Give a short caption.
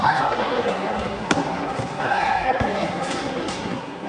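Players' voices calling out in a large, echoing sports hall, with several thuds of a football being hand-passed, caught and bounced on the wooden floor.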